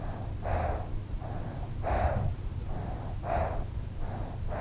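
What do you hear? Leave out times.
A sleeping child breathing, soft and regular.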